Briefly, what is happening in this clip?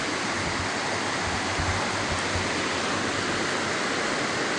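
Fast-flowing muddy river cascading over rocks: a steady, unbroken rush of water.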